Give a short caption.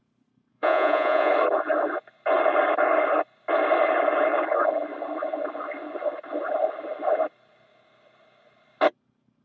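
Amateur radio receiver on a 6-meter repeater: several bursts of scratchy noise as stations key up to check in.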